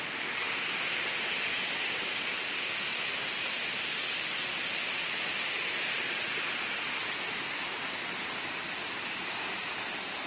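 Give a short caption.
Waterfall pouring in several streams off a cliff into a deep plunge pool: a steady rushing of water.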